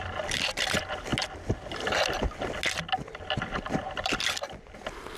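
Footsteps crunching through dry weeds and brush, with clothing and gear rustling and scraping in irregular bursts. The sound dies down near the end.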